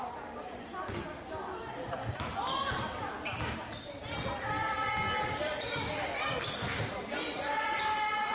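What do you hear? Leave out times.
A basketball bouncing on a sports-hall floor during play, with voices calling out and echoing in the large hall.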